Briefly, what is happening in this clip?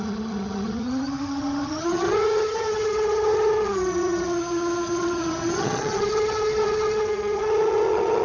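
Brushless motors of a LOBIT 300GT quadcopter running on a 4S battery, heard from the quad itself.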